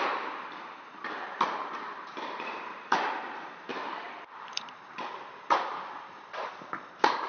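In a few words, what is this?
tennis ball hit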